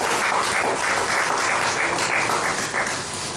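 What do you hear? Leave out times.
Audience applauding.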